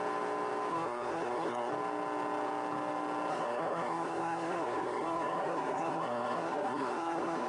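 Steady electrical hum: a constant buzz made of several steady tones, with no change in pitch or level.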